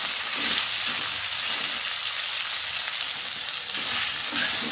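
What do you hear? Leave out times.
Spiced pieces of beef skin sizzling steadily as they fry in a metal wok, while a metal spatula stirs them and clanks irregularly against the wok, some clanks ringing briefly.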